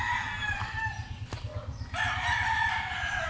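Roosters crowing: two long crows, the second starting a little over one and a half seconds in.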